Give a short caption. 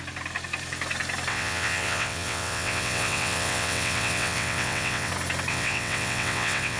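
Toyota Celica engine idling with a loud, rapid knocking rattle over its steady hum.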